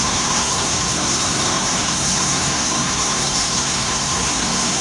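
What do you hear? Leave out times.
Heidelberg sheet-fed offset printing press running, a steady mechanical noise with no break.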